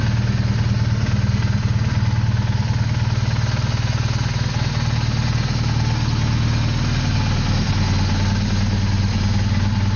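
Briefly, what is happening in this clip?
BMW R1200GS Adventure's boxer twin engine idling steadily, with no revving.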